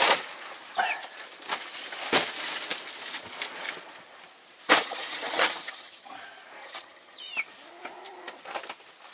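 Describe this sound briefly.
Irregular handling noises: scattered clicks, knocks and scraping rustles, with a couple of short rising bird chirps.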